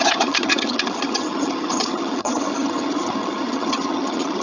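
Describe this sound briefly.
A half-inch NPT thread tap being turned by hand with a wrench into a 3D-printed plastic part.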